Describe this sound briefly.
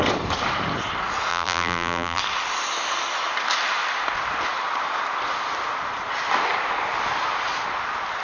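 Ice skates gliding and scraping on the rink's ice, with air rushing over the helmet-mounted microphone as the referee skates.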